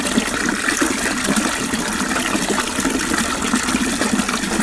Capuchos Sintra, Lisbon, water fountain
Capuchos Convent, water fountain, forest, Sintra
Sintra, Portugal